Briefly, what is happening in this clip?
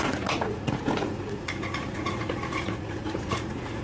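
Metal wire whisk clinking and scraping in a nonstick saucepan while thickening cheese sauce is stirred.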